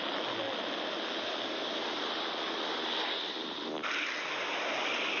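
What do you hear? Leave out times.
Loud rushing wind at the open door of a small aircraft in flight, buffeting the microphone with a rough, rattling quality.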